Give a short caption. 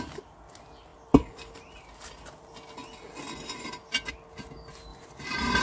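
Concrete cinder blocks knocking and scraping against each other as they are shifted and set in place.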